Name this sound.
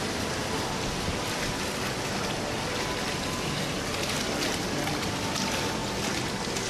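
water feature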